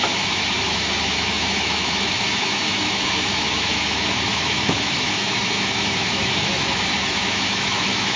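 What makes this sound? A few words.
table saw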